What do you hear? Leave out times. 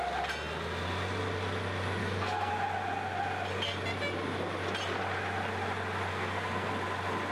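Borewell drilling rig running: a deep, steady engine drone under a loud rushing noise.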